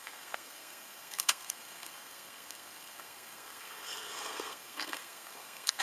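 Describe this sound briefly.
Someone sipping from a steel camping mug.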